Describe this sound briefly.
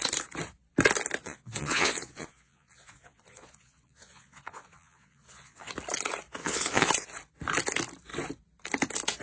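Hands stretching, folding and pressing a glossy red slime with embedded bits, giving sticky crackling and popping in bursts with short pauses between them.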